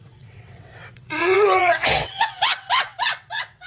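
Spaniel vocalizing: one long whine that rises and falls, then a quick run of short yips, about three or four a second, each dropping in pitch.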